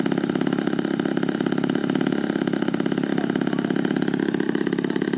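Large radio-controlled biplane's engine running steadily on the ground, propeller spinning, with a fast, even firing beat.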